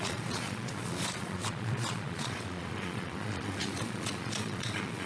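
Hairbrush strokes through a girl's hair: short scratchy brushing sounds, about three a second at an uneven pace.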